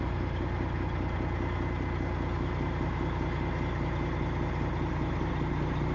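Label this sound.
truck engine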